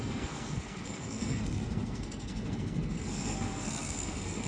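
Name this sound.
electric train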